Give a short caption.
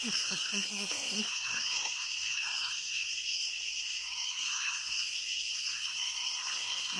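Night-time chorus of frogs and insects: a steady high insect trill under frog calls that repeat evenly throughout.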